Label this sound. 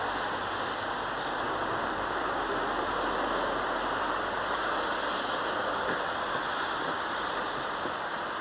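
noise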